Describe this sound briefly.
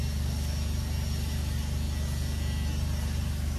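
Steady low rumble.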